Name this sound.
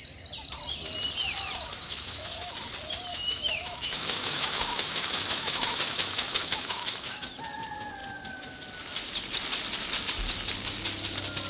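sesame threshing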